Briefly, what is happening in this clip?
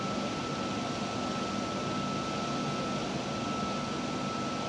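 Steady hum of a stationary double-deck electric train's auxiliary equipment idling, with a constant high whine over a low drone.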